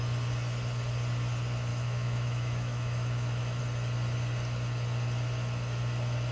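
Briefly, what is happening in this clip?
Bryant heat pump outdoor unit running steadily, a constant low hum with a fainter hiss above it and no change in pitch or level.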